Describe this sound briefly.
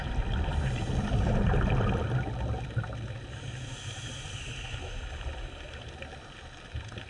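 Scuba diver breathing through a regulator underwater: a soft hiss on each inhale.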